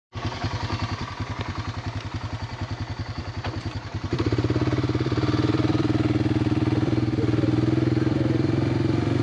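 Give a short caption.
ATV engine running as the quad is ridden along a dirt woodland trail.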